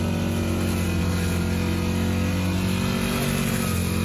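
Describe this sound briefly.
Brush cutter (motorised grass trimmer) engine running steadily while cutting grass, its pitch shifting a little now and then.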